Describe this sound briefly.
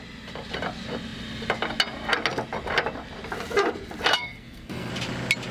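Flatbed trailer strap winch being turned tight with a winch bar: a run of sharp ratchet clicks and metal knocks as the cargo strap is tensioned over the hay bales.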